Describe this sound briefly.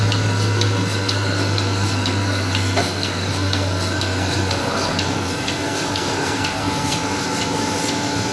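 Portable milking machine running: its electric vacuum pump hums steadily while the pulsator ticks in a regular rhythm.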